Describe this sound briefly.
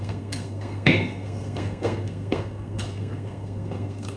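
Someone eating rice and curry by hand.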